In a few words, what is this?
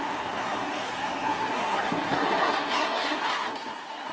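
dredger engine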